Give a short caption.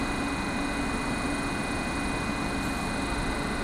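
ÖBB electric multiple unit standing at the platform with its onboard converters and ventilation running: a steady hum with several high, unchanging whining tones over an even background noise.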